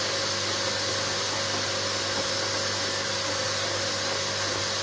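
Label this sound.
washing machine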